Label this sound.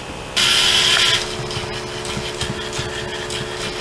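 robot motor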